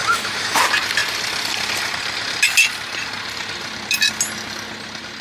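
Tractor engine idling steadily, with a few sharp clinks and knocks over it; the loudest is a pair about two and a half seconds in.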